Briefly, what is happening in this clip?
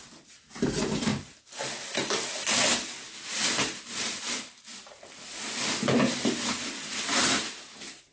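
Clear plastic bag crinkling and rustling as it is pulled off a pressure washer, with irregular scrapes of the cardboard box and a few knocks of the unit's plastic body being set down and handled.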